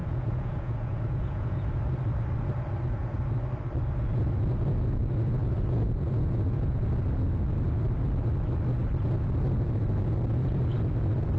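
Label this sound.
rumble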